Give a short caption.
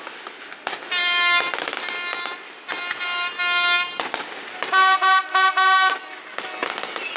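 Fireworks display going off, with many sharp bangs and crackles.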